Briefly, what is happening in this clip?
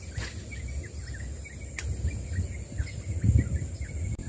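Marsh wildlife at dusk: insects droning steadily at a high pitch.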